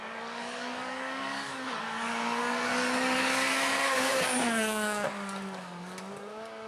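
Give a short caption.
Rally car engines at full effort on a special stage, the engine note climbing and dropping repeatedly through gear changes and lifts as a car approaches and grows louder.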